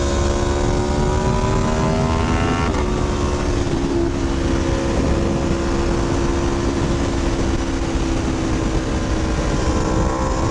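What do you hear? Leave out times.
Aprilia Tuono V4 1100 Factory's V4 engine through a LeoVince LV-10 Shorty exhaust, ridden hard.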